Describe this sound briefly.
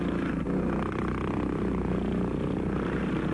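Motor sled's 8-horsepower gasoline engine running steadily.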